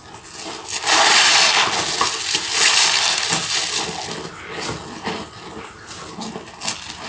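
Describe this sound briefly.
Hands squeezing a soap-soaked sponge in thick suds.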